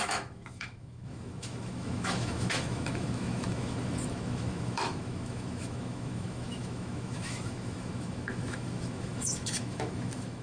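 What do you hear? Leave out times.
Claw hammer tapping a plywood workpiece in several quick runs of sharp knocks. Later comes quieter handling, with a few isolated clicks as side cutters work at the part.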